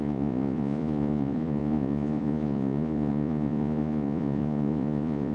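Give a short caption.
Boeing 747-400's GE CF6 engines and the runway rumble as heard inside the cabin during the landing rollout.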